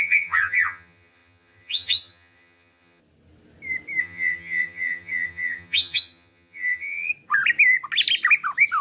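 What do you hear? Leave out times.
White-rumped shama (murai batu) singing its rapid 'ketrekan' chatter.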